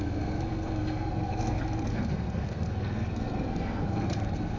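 ATV engine running steadily under way, with scattered sharp clicks over it.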